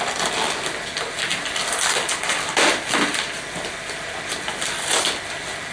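Wrapping paper rustling and crinkling in bursts as a small present is unwrapped by hand, with one louder sharp crackle about two and a half seconds in.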